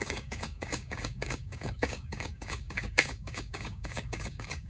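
A tarot deck being shuffled by hand: a quick, even run of soft card clicks, about five a second.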